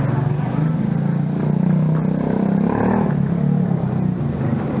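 A motor vehicle's engine running close by: a steady low rumble that swells briefly about two to three seconds in.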